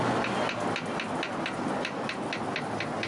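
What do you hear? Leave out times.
Knife slicing a peeled banana against a cutting board.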